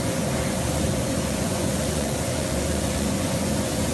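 Paint spray booth ventilation running steadily: a loud, even rush of moving air with a steady hum underneath.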